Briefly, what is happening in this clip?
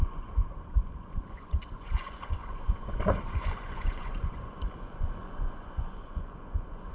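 Shallow sea water sloshing and lapping around a wading angler, with wind buffeting the microphone in uneven low thuds.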